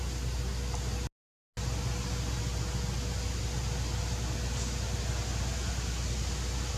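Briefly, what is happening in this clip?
Steady low background rumble and hiss with a faint steady hum running through it, no animal calls standing out.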